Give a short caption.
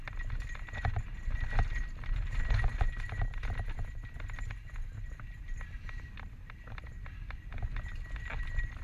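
Santa Cruz Tallboy LTC mountain bike descending fast over rough singletrack: a dense, irregular clatter of clicks and knocks from the chain and frame as the tyres run over roots and bumps. Wind rumbles on the helmet camera's microphone, with a thin steady high whine above.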